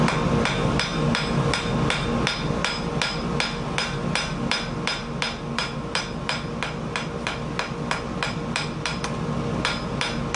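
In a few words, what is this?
hammer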